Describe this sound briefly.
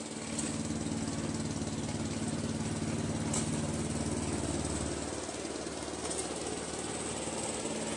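A Honda HRZ216 self-propelled lawn mower's single-cylinder engine running steadily while it cuts grass.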